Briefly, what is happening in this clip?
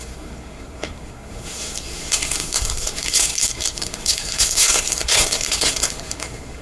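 Foil wrapper of a baseball trading card pack crinkling and tearing as it is ripped open, in irregular bursts.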